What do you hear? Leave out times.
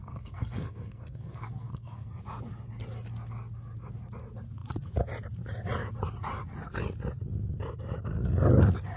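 Dogs play-fighting close to the microphone.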